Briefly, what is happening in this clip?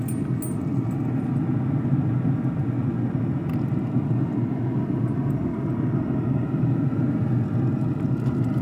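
Steady low hum from a Z Grills pellet grill's fan and firebox running during a cook, with no clear breaks.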